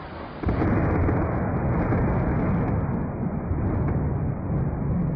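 Rain and thunder: a loud thunderclap breaks in about half a second in and rumbles on, swelling and easing.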